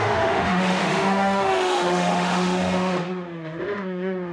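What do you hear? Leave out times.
Hill-climb race cars at full throttle. A sports prototype's engine note falls away as it passes.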